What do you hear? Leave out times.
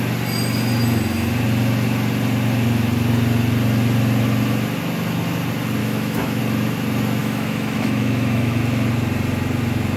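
A steady mechanical hum of several fixed low tones, with a few faint clicks.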